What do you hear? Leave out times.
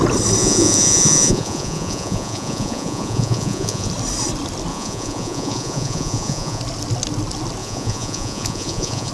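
Underwater sound of a scuba diver breathing through a regulator.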